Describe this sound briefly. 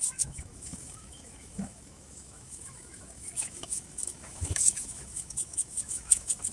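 Fabric rustling with scattered light clicks and taps as a fabric panel's tube pocket is slid onto the tube of a backdrop stand.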